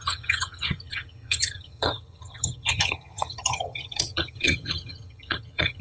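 Close-miked chewing of a cheesy pizza slice: wet mouth sounds with many short, irregular clicks and crackles.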